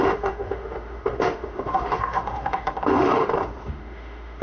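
Chestnuts knocking onto the plastic tray of a NuWave countertop oven, then the clear dome lid being set down over them: several separate clatters and knocks, the loudest near the end.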